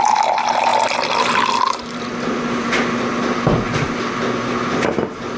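Liquid poured into a drinking glass, splashing, with the pitch of the pour rising as the glass fills; the pour stops about one and a half seconds in. Two small sharp ticks follow, one near the middle and one near the end.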